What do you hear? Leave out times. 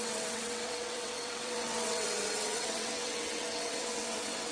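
Corded upright vacuum cleaner switched on and running steadily on carpet, with a high whine over its motor tone. A few sharp clicks sound through the run.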